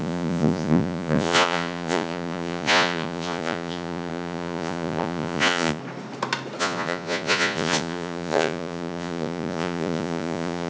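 Kitchen work at a counter: irregular knocks, clicks and short clatters of utensils and dishes being handled, over a steady low hum of kitchen equipment.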